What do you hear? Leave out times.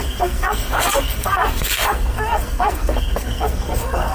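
Newborn Labrador puppies squeaking and whimpering in many short, high cries that rise and fall in pitch, as they are handled and put to the mother's teats to nurse.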